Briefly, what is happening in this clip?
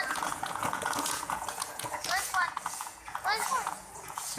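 Busy supermarket hubbub of many overlapping voices, with the wheels of a wire shopping cart clattering over the tiled floor as it is pushed.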